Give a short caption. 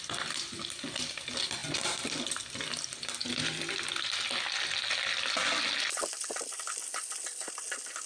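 Sliced fatty pork frying in hot oil in a steel pan.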